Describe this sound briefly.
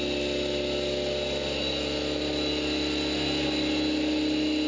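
Align T-Rex 600E Pro electric RC helicopter spooling up.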